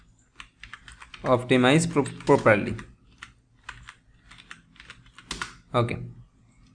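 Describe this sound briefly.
Typing on a computer keyboard: an irregular run of key clicks as a sentence is typed out.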